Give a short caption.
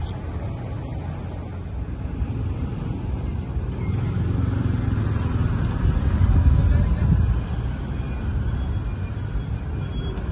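Road traffic going by.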